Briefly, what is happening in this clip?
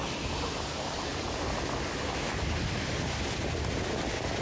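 Ocean surf washing onto a sandy beach, with wind buffeting the microphone.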